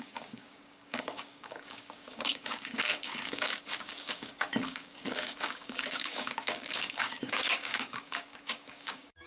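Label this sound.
slime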